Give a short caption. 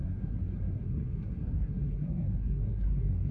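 Steady low rumble of a car driving slowly through floodwater, heard from inside the cabin. A couple of sharp knocks.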